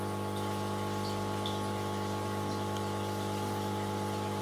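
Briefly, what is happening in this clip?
Aquarium pump humming steadily, with faint water bubbling over it.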